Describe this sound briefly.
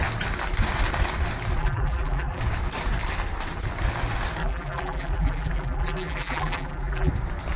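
Foil chip bags crinkling as hands dig into them, with the crunching of potato chips being eaten.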